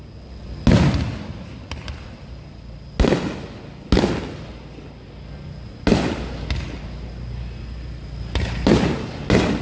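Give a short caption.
Aerial fireworks shells bursting.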